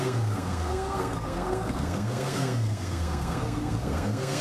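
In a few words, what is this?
car engine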